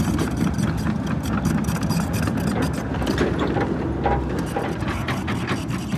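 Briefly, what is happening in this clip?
Compact excavator's diesel engine running steadily while the bucket works loose dirt and gravel, with scattered knocks and scrapes over the engine.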